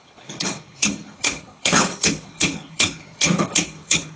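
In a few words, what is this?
metal clicking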